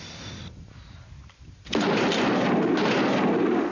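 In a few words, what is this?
gunshot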